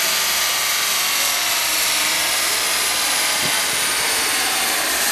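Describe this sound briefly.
Chevrolet Corvette C6 Z06 on a chassis dyno winding down after a pull.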